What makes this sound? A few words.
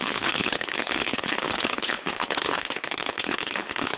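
firework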